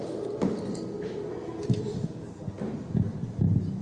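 Several short, sharp thuds from a clean and jerk with a 35 kg barbell: the lifter's feet stamping on the wooden platform and the bar being caught, the loudest a little past three and a half seconds in. A low murmur of voices runs beneath.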